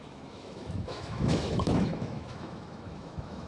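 A bowler's approach and release of a Radical Outer Limits bowling ball: a building scuff, then a single sharp thud about one and a half seconds in as the ball lands on the lane, followed by a fading rumble of it rolling away.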